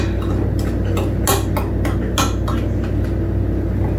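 A small utensil clicking against a glass baking dish as soft fudge is swirled by hand: a handful of irregular light clicks, the loudest about one and a half seconds in, over a steady low hum.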